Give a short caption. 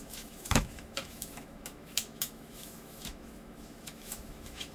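Gloved hands handling a trading card and a clear plastic card holder: scattered soft clicks and rustles of plastic and card.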